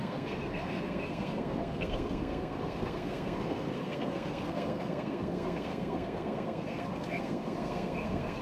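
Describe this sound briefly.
Steady wind buffeting the microphone over water rushing past a moving motor boat, an even rushing noise with no breaks.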